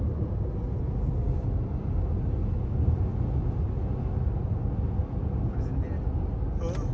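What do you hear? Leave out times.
Road and engine noise heard inside the cabin of a car driving at expressway speed: a steady low rumble with a few faint clicks.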